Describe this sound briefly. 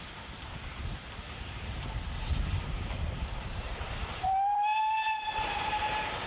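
Steam train approaching, its running noise growing louder.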